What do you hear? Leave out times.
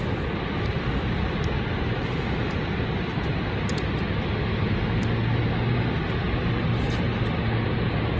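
Shortwave radio's speaker giving out steady static hiss, with no voice coming through: the broadcast signal has faded into the noise.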